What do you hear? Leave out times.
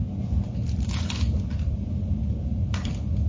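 Rustling and scuffling from a Shih Tzu puppy's play with a plush toy on a rug.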